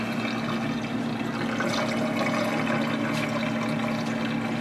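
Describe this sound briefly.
Dishwasher running: a steady wash of water over a constant low motor hum.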